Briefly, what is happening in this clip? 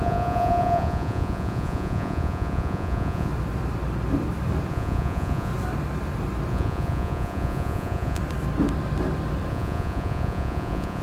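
Nankai 8300 series electric train with a Hitachi SiC VVVF inverter, heard from inside the car.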